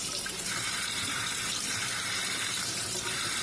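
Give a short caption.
Tap water running steadily into a sink and splashing over hands and small fish being rinsed.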